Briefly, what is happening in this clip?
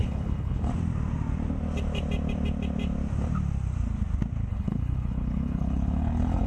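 Motorcycle ride in traffic heard from an onboard camera.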